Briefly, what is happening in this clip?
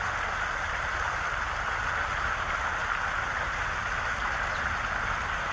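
Diesel tractor engine running steadily under load while pulling a plough, with a few short high-pitched chirps in between.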